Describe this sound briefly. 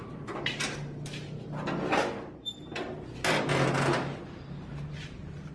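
Footsteps and a door being handled.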